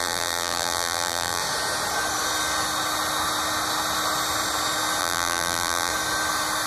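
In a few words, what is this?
heat gun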